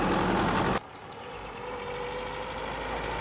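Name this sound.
car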